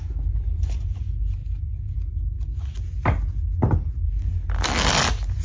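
Tarot cards being handled and shuffled: light flicks, two sharp card snaps a little under and a little over three and a half seconds in, then a half-second rush of shuffling just after five seconds.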